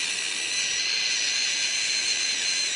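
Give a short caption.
Juvenile leopard gecko hissing with its mouth wide open: one long, steady, high breathy hiss with a faint whistle in it. It is the defensive scream young leopard geckos give when threatened.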